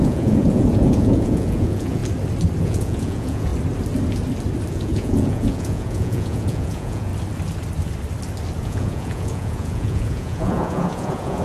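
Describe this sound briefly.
Heavy rain falling steadily.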